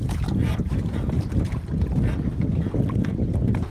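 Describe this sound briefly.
Wind buffeting the microphone with a steady low rumble and choppy lake water slapping around an open boat, full of irregular sharp gusts and splashes.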